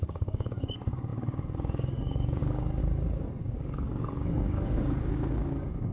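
Motorcycle engine running with a fast, even firing beat, heard from the rider's seat. The beat gives way to wind and road noise as the ride goes on.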